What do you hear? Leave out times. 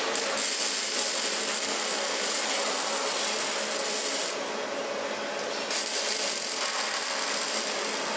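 Factory robot cell running.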